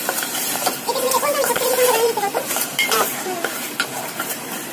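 Wooden spatula stirring and knocking against an aluminium pot as fish heads fry with a light sizzle, several sharp clicks scattered through. A faint wavering call sounds in the background in the middle of the stretch.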